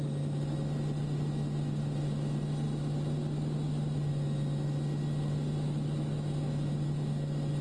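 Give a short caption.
Steady drone of a C-2A Greyhound's twin T56 turboprop engines and propellers, heard from inside the cockpit, with a strong low hum that holds constant throughout.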